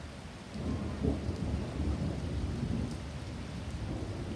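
Steady rain with a low rumble of thunder that swells about a second in and rolls on for a few seconds before easing off.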